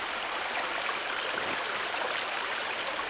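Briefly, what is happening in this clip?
A mountain stream running steadily.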